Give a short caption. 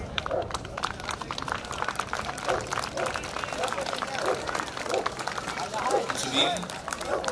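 Voices of onlookers around a show ring, with the quick footsteps of a handler running a large dog around the ring.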